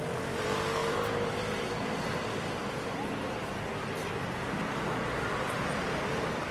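City street traffic: vehicle engines running and cars passing close by, with a faint rising engine tone early on.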